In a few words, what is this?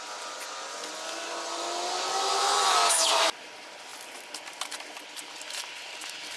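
car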